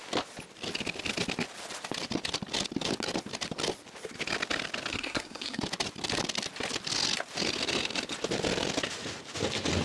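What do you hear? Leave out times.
Hand drywall saw rasping through double-layered gypsum plasterboard in quick, uneven strokes.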